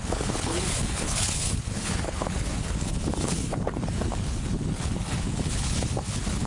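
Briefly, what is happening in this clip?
Strong wind buffeting the microphone over the rush of sea water along a sailing yacht's hull as it moves through choppy water.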